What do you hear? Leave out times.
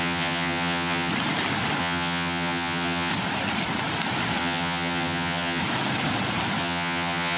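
Steady rush of water from a swollen, flooded river in spate.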